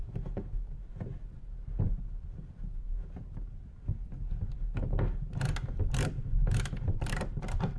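Hand screwdriver driving a screw into a plastic skid-plate protector on a car's front splitter: sparse faint clicks, turning into a quicker run of sharp clicks about halfway through.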